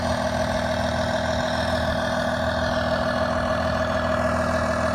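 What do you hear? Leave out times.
Truck engine idling steadily, holding one even speed with no revving.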